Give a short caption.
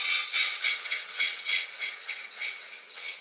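Roasted wheat vermicelli tipped from a stainless-steel kadai into a steel plate: dry strands rattling and pattering onto the metal, with clinks and scrapes of steel on steel.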